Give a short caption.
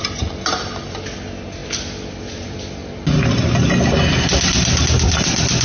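Wire whisk beating a thin chocolate custard (vla) mixture in a stainless steel saucepan: a wet sloshing with now and then a sharp clink of the whisk against the pan.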